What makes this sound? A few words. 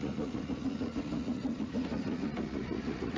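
steam locomotive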